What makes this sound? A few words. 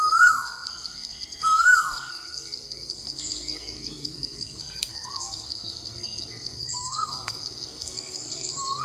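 bird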